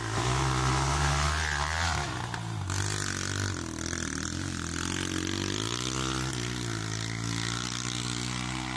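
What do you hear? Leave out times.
Yamaha XT125 single-cylinder four-stroke dirt bike engine revving under load while climbing a steep hill.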